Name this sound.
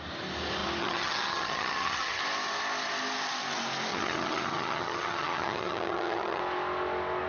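car engine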